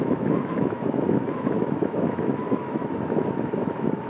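Wind buffeting the microphone of a moving bicycle, with rolling tyre noise beneath it and a thin steady whine running through.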